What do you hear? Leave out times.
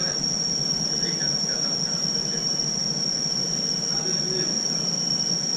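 Steady high-pitched insect drone.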